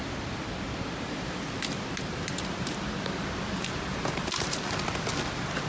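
Light, scattered footsteps and scuffs over a steady outdoor hiss, with one sharper click about four seconds in.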